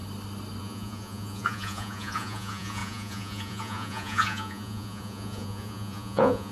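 Water poured from a plastic jug into an enamelled cast-iron pot, splashing faintly, with one sharp knock near the end.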